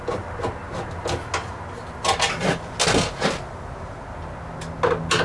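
Screwdriver clicking and scraping on the screws and sheet-metal frame of an RV stove as its last mounting screws are taken out. The small knocks are scattered, with a cluster about two seconds in and another near the end.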